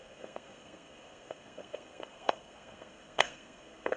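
Footsteps on dry leaf litter, pine needles and twigs: irregular crunches and snaps, the sharpest about three and a half seconds in and a quick cluster of them near the end.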